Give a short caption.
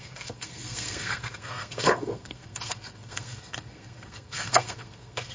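Pages of a large paperback coloring book being turned by hand.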